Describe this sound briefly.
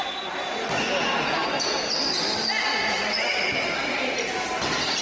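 Futsal ball being kicked and bouncing on a hard indoor court, with players and spectators shouting in a large, echoing gym.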